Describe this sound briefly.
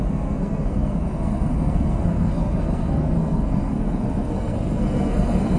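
Steady road and engine noise heard from inside a moving car's cabin, swelling briefly now and then as traffic passes.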